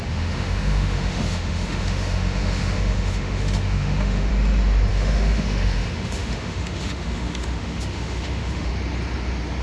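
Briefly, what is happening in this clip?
Car interior: the low, steady rumble of the engine and tyres as the car rolls slowly along, swelling and easing now and then.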